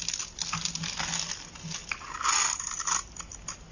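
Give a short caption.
A utility-knife blade scraping and shaving a bar of soap into crumbles and thin curls.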